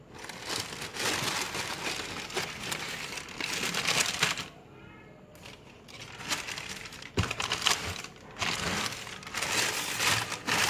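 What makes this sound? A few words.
tissue paper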